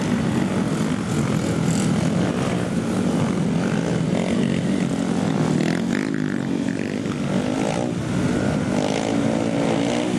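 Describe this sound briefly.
Small single-cylinder pit bike engines revving hard and falling back as riders hold wheelies, the pitch rising and dropping with the throttle over and over. At times two bikes are heard at once.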